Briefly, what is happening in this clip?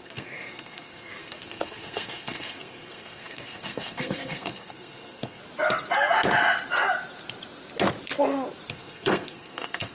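Cleaver chopping meat and bone on a wooden chopping block: a few scattered strikes.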